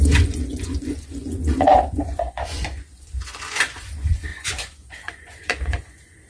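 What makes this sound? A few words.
water pouring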